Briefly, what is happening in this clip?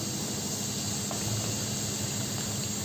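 Kombdi vada deep-frying in a steel kadhai of hot oil: a steady sizzle.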